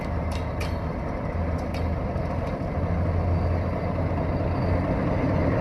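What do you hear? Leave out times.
ALCO RSD-39 diesel locomotive running as it approaches and passes.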